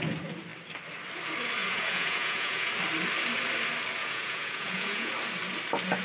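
Sizzling in a wok as tomato puree is poured onto chopped onions and curry leaves frying in oil. The sizzle swells about a second in and then holds steady.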